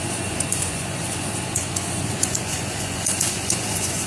Soundscapes > Indoors
A short clip of the sound of knitting over a boiling pot in the background. Recorded with a Motorola Edge 50.